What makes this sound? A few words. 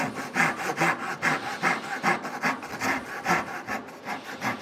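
hand saw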